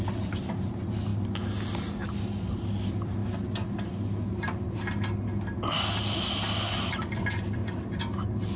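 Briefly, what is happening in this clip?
A steady low hum.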